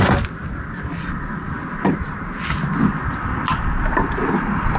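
Camp cooking gear being handled on a wooden picnic table: a brief rustle at the start, then a few sharp clicks and knocks over a faint steady hiss that sets in about halfway through.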